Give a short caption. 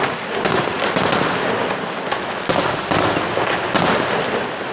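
Aerial fireworks display: a rapid, irregular series of sharp bangs from shells bursting overhead.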